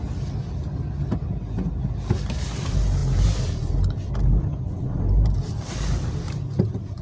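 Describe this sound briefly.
Dacia Sandero Stepway heard from inside the cabin, driving slowly over a rough track: a steady low engine and tyre rumble.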